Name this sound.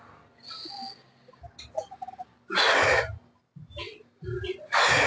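breathing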